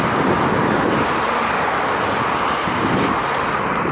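Steady street traffic noise, an even hum of vehicles with no single distinct event.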